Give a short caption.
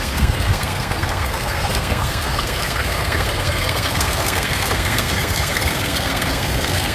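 Water trickling steadily over stones into a small garden pond.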